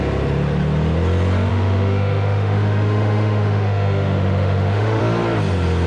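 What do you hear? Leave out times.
Off-road vehicle's engine driving under varying throttle, its pitch rising and falling.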